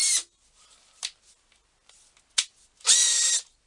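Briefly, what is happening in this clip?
Hand-held electric drill boring holes through a wooden board for caster bolts.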